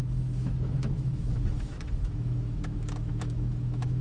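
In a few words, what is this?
car engine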